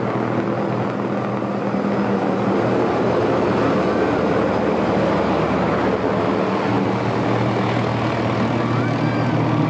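MD 500-series light helicopter with a five-blade main rotor, flying low overhead and coming down toward a landing. Its rotor and engine give a steady drone with a low hum, which grows louder about two and a half seconds in as it passes close.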